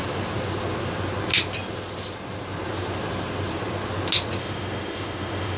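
Pruning snips cutting side branches from a cannabis plant's green stems: two sharp snips, the first about one and a half seconds in, the second nearly three seconds later.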